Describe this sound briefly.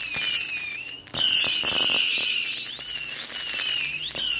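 A 325-shot Saturn missile battery firing in rapid succession.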